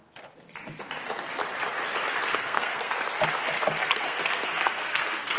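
A room of people applauding: many hands clapping, swelling in over the first second and then holding steady.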